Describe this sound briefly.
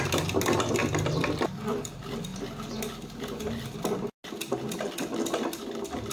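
A small machine running with rapid, dense clicking over a low hum.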